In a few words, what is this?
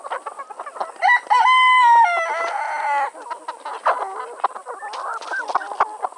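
chicken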